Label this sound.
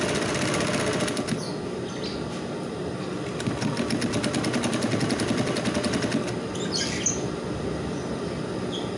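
sewing machine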